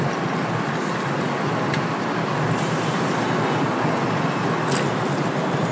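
Steady rush of wind and road noise from riding a fixed-gear bicycle among traffic.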